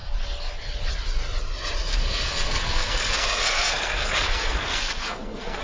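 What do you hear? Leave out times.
Radio-controlled model turbine jet flying past.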